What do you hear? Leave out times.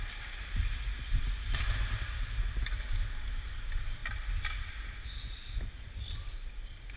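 Ice hockey skate blades cutting and scraping the ice stride after stride.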